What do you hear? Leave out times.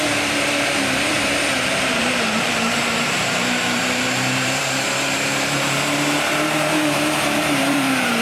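Super stock diesel pickup truck (GMC) running flat out as it drags a weight-transfer sled. The engine note sags slowly as the sled bogs it down.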